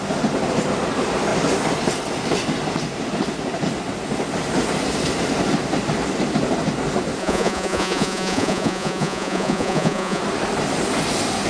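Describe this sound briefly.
R32 New York City subway train rolling past along the platform, a steady rumble of steel wheels on rail with repeated clicks as the wheels cross the rail joints.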